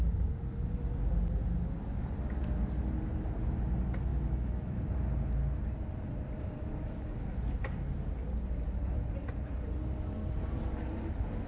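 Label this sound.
wind noise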